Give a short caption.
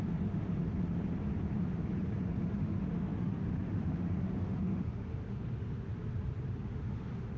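Steady rushing drone inside a Boeing 787-9 airliner's cabin during the descent to landing: airflow and engine noise. The tone and level shift abruptly a few times.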